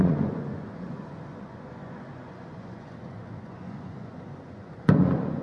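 Two aerial firework shells bursting about five seconds apart, each a sharp boom followed by a rumbling echo that fades over a second or so.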